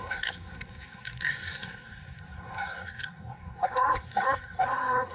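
Geese honking: a few scattered calls at first, then a quick run of short, clear honks from about three and a half seconds in, over a low wind rumble.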